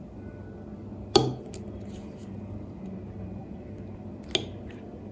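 A metal fork clinking against a plate twice as it cuts into soft baked quince dessert, the first clink about one and a half seconds in and louder, the second about four and a half seconds in.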